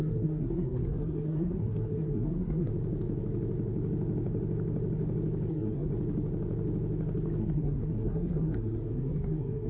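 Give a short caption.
Albin Vega sailboat's auxiliary engine running at a steady speed as the boat motors along, a loud, even low hum that does not change.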